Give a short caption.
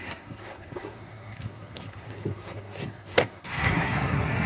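Light handling and rubbing sounds with a few small clicks as a car's door panel is wiped down.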